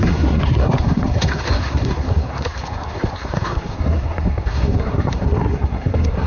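Strong wind buffeting the microphone in an uneven, gusting rumble, with scattered small clicks through it.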